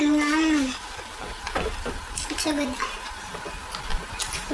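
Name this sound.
woman's voice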